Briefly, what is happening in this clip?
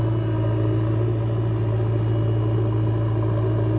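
JCB backhoe loader's diesel engine running steadily as the machine works its backhoe, digging soil and loading it into a trailer. A deep, even engine hum.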